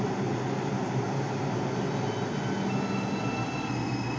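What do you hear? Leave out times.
R142 subway train pulling out of the station.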